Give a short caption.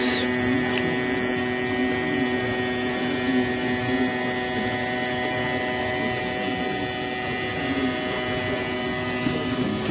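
Homemade CNC gantry's drive motors humming as they carry a spring-loaded ballpoint pen across a plywood sheet, marking out parts.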